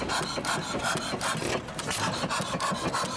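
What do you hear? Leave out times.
Antique 10 hp Spence stationary engine running.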